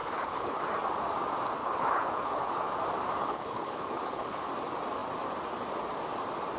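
Steady outdoor hiss with a faint, constant high-pitched whine over it, and a soft bump about two seconds in.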